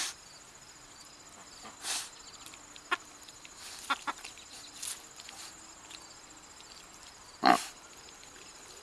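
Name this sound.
pig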